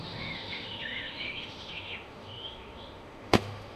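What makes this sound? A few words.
recurve bow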